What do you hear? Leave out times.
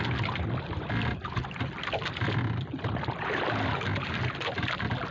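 Motorized outrigger fishing boat running steadily under way while trolling: a constant low engine hum under a rushing noise of water and air.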